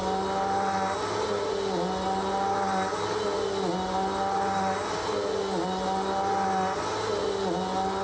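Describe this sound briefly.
Bagless upright vacuum cleaner running on carpet.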